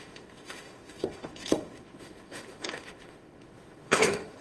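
A knife cutting through a crusted grilled cheese sandwich on a plate: scattered short crunching scrapes and clicks, with one louder, brief noise about four seconds in.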